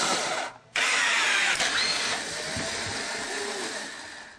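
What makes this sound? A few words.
ball launcher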